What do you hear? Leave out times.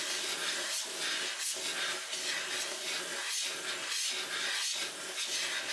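Can of air duster spraying continuously: a long hiss broken by irregular spits and sputters.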